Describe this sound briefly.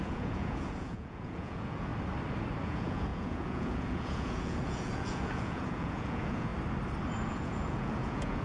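Diesel engines of a Komatsu PC120 hydraulic excavator and a concrete mixer truck running steadily at a worksite, with a few short knocks.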